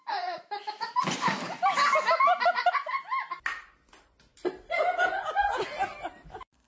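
People laughing hard in two bouts of rapid, high-pitched ha-ha-ha laughter, the first from about a second in and the second a little after the middle.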